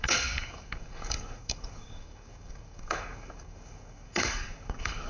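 Plastic wiring-harness connectors being pushed home on a motorcycle fairing, giving a few sharp clicks spread over several seconds, the first the loudest, with light handling of wires between. The click is the sign that each connector has latched fully.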